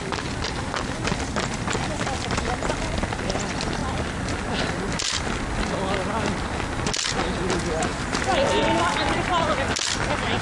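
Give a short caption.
Steady outdoor noise as runners pass on a paved road, broken by about a dozen sharp, irregular snaps that are the loudest sounds.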